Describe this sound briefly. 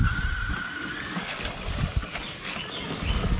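Electric motor and gear whine of an RC scale crawler truck, shifting in pitch as it drives, with several sharp knocks and clatter as its tyres climb over wooden planks.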